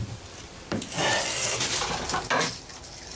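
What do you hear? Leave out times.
Irregular wooden knocks and rubbing.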